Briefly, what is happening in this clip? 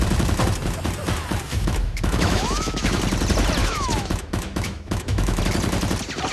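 Dense, rapid gunfire, machine-gun style, running almost without a break, with a few falling whistling whines among the shots.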